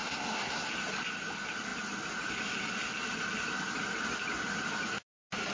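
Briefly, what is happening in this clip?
Live steam hissing from a miniature steam locomotive's injector during a trial, with a steady whistle-like tone over the hiss. The injector is not picking up fully.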